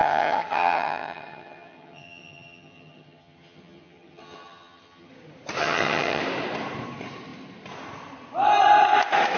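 Shouts and cheers from players and spectators at a badminton match in a large hall. There is a burst at the start, a sudden loud outburst about five and a half seconds in that dies away slowly, and a shout near the end. In the quieter stretches between, there are faint knocks of racket hits on the shuttlecock and footsteps on the court.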